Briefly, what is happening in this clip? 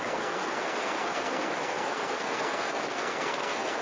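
Steady wind and road noise from a car driving, picked up by a camera mounted on the car.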